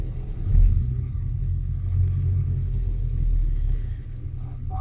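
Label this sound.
car engine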